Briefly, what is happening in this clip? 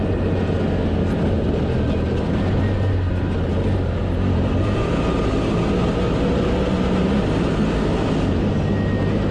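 Honda Talon side-by-side's 999 cc parallel-twin engine running while driving a dirt trail, its pitch rising and falling with the throttle over a steady rush of wind and tyre noise.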